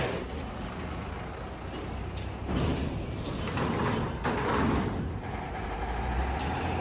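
Heavy vehicles, a coach bus and a box truck, running and driving past close by as traffic rolls off a ferry ramp, with engine and road noise swelling louder about two and a half and four and a half seconds in.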